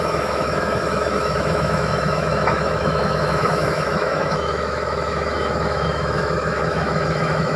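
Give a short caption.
Hitachi Zaxis 210-5G excavator's diesel engine running steadily as the machine turns on its newly rejoined tracks, with a constant hum throughout.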